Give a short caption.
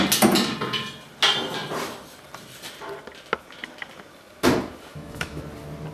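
Metal clanks and rattles as a bandsaw blade is unclamped, lifted off the blade sharpener and handled: a string of separate sharp knocks and jangles.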